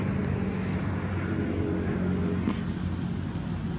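Steady low rumble of a motor vehicle's engine, with one sharp click about two and a half seconds in.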